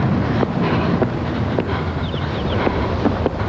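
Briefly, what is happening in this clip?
Outdoor street sound: a steady low rumble of traffic, with scattered light knocks and a few brief high chirps.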